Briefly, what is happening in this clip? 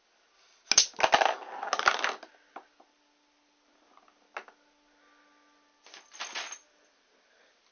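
Pool balls knocking and clacking together.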